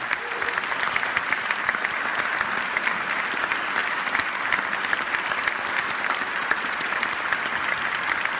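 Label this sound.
applause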